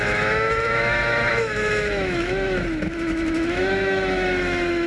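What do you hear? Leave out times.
Racing motorcycle engine at high revs, heard from an onboard camera on the bike. The pitch climbs through the gears with sharp drops at the shifts, falls back with quick blips on the way into corners, and has a rush of wind underneath.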